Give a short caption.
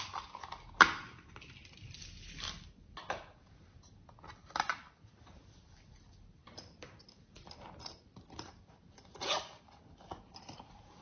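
Plastic bottles and containers handled by hand: confetti and glitter rattling as they are shaken out, and plastic lids clicking open and shut, in scattered bursts with a few sharp clicks.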